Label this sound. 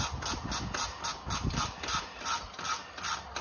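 ratchet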